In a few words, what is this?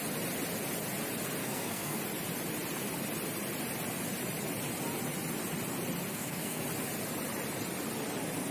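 waterfall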